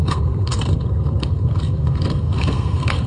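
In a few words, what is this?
dog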